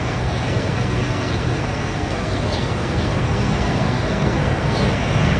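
Goodyear blimp's engines droning overhead, a steady low drone slowly getting louder, with a few faint bird chirps.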